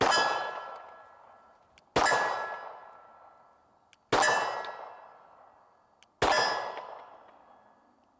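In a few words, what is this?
pistol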